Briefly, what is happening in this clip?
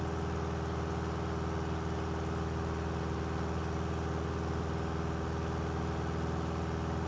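Cessna 172B's six-cylinder Continental engine running steadily at climb power, heard inside the cockpit. It is running smoothly on newly replaced cylinders during break-in.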